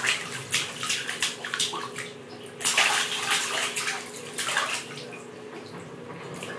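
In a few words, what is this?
bath water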